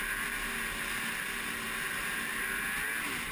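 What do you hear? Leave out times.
Snowmobile engine running while the sled travels along a trail, its pitch repeatedly rising and falling.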